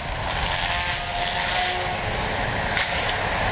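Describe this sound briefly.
Tracked excavator's diesel engine running hard while its hydraulic stump grinder head chews into standing trees.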